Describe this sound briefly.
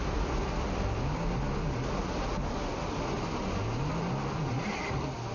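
Mini jet boat's engine revving up and down, its pitch rising and falling again and again with the throttle, over the steady rush of whitewater rapids.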